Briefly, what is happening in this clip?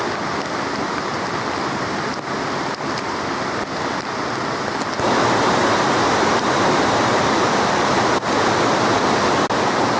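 Mountain river in spate after heavy rain, its water rushing steadily, with rain falling.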